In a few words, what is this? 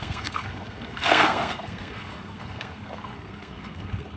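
water splashing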